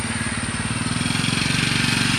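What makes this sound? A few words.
motorcycle engine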